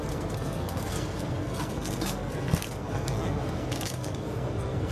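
Strong wind buffeting the microphone, a steady low rumble throughout, with several sharp crackles of a small plastic snack wrapper being handled and opened.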